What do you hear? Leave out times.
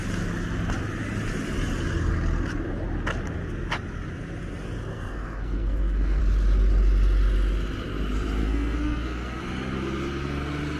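Motor vehicles passing close on a street.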